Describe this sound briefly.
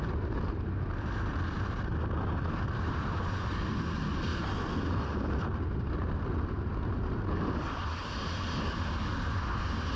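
Loud wind rush buffeting the microphone of a skydiver's camera in freefall.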